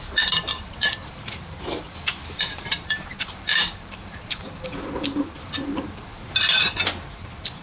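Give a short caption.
A metal spoon clinking and scraping against glass and ceramic bowls during a meal.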